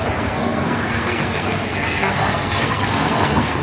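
Steady outdoor river noise with wind buffeting the microphone, under the low hum of a small motor launch following a rowing boat.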